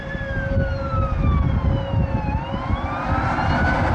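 A siren wailing, its pitch sliding slowly down and back up over about four seconds, with a second steady siren tone held underneath. A low, gusty rumble runs beneath both.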